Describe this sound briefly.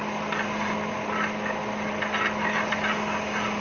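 Metal spoon spreading oil over an iron tawa, with faint light scraping now and then, over a steady low hum.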